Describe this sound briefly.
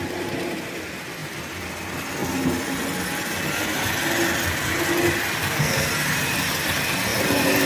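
HO-scale model trains running on the layout: a steady whirr of small electric motors with wheels rattling along the track.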